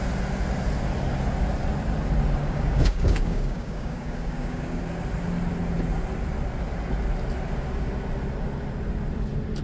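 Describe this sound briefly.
Car driving in traffic: a steady low rumble of engine and tyre noise with a faint hum.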